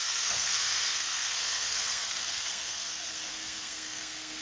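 Lamb pieces sizzling as they go into a hot pot on a gas stove: a steady hiss that eases slowly, with a light knock about half a second in.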